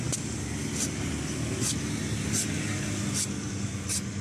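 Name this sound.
cleaver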